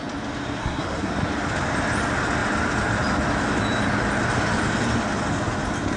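Motorised steel roller shutter rolling up: a steady mechanical noise with a low motor hum that grows louder over several seconds, then stops suddenly with a click near the end as the shutter reaches the top.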